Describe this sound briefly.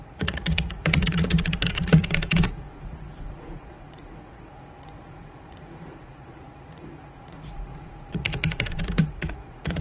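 Typing on a computer keyboard in two bursts of rapid keystrokes.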